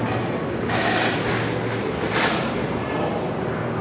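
Steady rushing hiss of water and air in aerated live-fish tanks, with two louder hissing surges, one about a second in and a shorter one about two and a half seconds in.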